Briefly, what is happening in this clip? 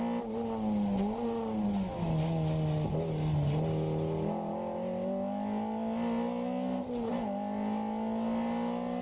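Alpine A310's 1800 cc engine heard from inside the cabin, driven hard on a track. The engine pitch climbs under acceleration and drops sharply at each gear change.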